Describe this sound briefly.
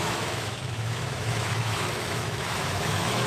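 Several stock trucks' engines revving hard at once, their pitch climbing and falling over and over as the drivers floor it, back off and floor it again.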